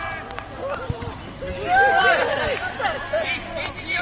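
Football players calling and shouting to one another across the pitch, several raised voices overlapping, with a single dull thud about a second in.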